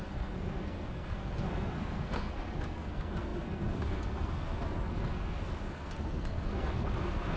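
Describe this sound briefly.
Wind noise and road rumble while riding a bicycle through city traffic, with scattered sharp clicks and rattles.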